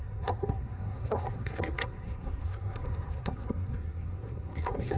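Flat-blade screwdriver tip working into the slot of a plastic wiring-harness connector, giving a few scattered light clicks and scrapes against the housing as it feels for the terminal position assurance tab, the sharpest about a second in.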